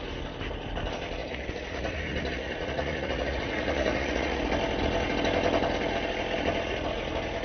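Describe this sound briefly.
Demolition machinery tearing down a garage.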